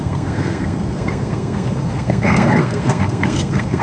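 A golden retriever and a pit bull tugging on a rubber toy, with low play growling and a short louder burst about two and a half seconds in.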